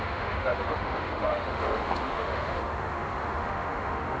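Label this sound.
jet airliner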